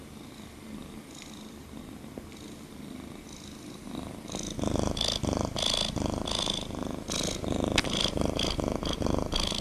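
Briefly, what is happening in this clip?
Ginger-and-white domestic cat purring steadily while being held in someone's arms.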